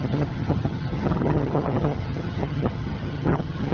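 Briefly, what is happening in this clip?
Boat engine running steadily with a low even hum, with wind buffeting the microphone and irregular sharp gusts and knocks over it.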